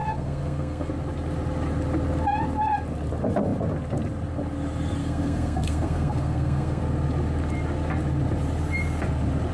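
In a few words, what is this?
excavator engine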